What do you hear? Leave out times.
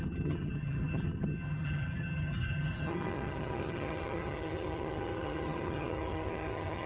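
BNSF GE diesel locomotive air horn sounding for a grade crossing in three blasts (long, shorter, long) over the low rumble of the approaching freight train.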